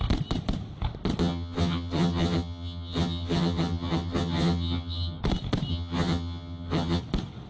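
Aerial fireworks shells launching and bursting in quick succession: a dense run of sharp bangs, several a second.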